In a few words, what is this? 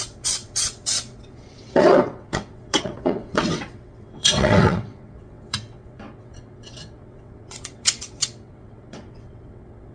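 cooking spray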